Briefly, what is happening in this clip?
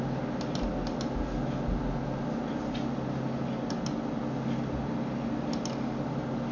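Scattered faint clicks of a computer mouse: button presses, several in quick pairs, and scroll-wheel ticks. A steady low hum runs underneath.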